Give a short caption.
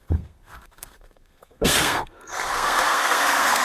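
Power drill driving a screw in two runs.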